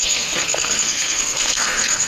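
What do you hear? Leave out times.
An insect chirping in a fast, even, high-pitched pulse that never stops.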